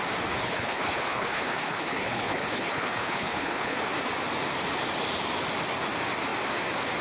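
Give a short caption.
Water pouring over a small weir in a wide sheet, a steady, even rushing that does not change.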